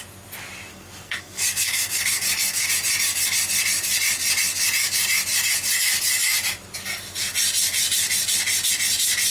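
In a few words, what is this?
knife sharpening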